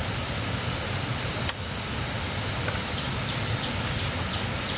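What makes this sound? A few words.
stream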